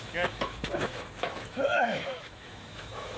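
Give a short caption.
A man grunting and gasping hard with every breath while pushing a loaded Prowler push sled flat out.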